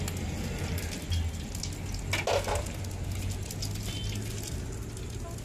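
Gas stove burner burning steadily under a wok, with one sharp clank of metal cookware about two seconds in.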